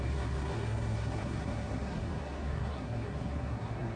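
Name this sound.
vehicle engine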